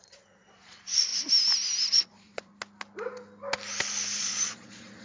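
A group of dogs playing rough: a short bark a little past the middle, between two bursts of rough, hissing noise and a few sharp clicks.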